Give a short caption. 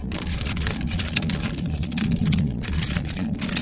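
Raindrops striking a moving vehicle's windshield and body in irregular ticks, over the low rumble of the vehicle driving a dirt road in storm wind, heard from inside the cabin.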